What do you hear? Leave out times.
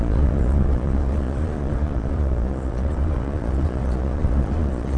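Lorry cab interior while driving: a steady low rumble of the truck's diesel engine and road noise.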